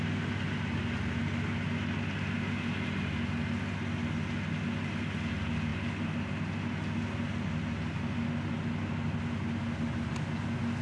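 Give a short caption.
A 1964 Ford 4000 tractor's four-cylinder gasoline engine runs steadily under load while driving a rear-mounted rotary mower.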